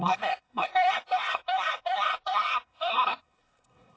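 Goose honks: a fast, even run of about a dozen loud honks, about four a second, that stops a little over three seconds in.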